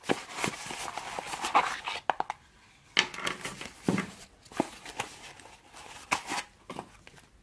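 Unboxing by hand: tissue paper crinkling and rustling as it is pulled out of a cardboard box, with scattered clicks and taps from the box flaps and a coiled cable being set on a wooden table.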